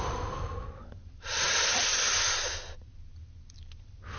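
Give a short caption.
A man breathing deeply and audibly into the microphone.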